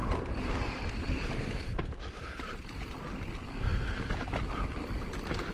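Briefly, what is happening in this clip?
Enduro mountain bike descending a rough, bumpy dirt trail: tyres running over dirt and rocks and the bike rattling over the bumps, in a loud, steady rush full of small knocks.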